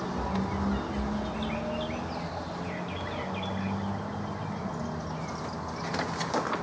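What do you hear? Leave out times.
Outdoor ambience: small birds chirping and a low buzzing hum that comes and goes.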